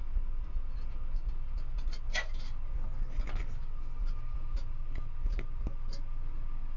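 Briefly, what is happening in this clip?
A loud, steady low hum or rumble runs throughout. Over it come scattered clicks and taps as gloved hands press wiring into the clips of a metal fluorescent light fixture.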